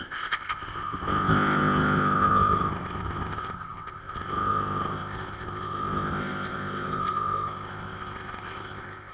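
Motorcycle engine revved up and let back down about three times, with a steady engine hum underneath.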